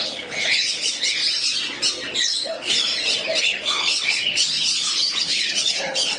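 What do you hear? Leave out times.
A crowd of caged parrots squawking and screeching together in a continuous, shrill chorus of overlapping calls.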